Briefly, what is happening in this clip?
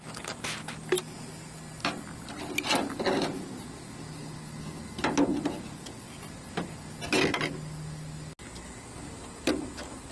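Scattered sharp clicks and light knocks of a sheet-metal gutter and downspout outlet being handled and pressed into sealant.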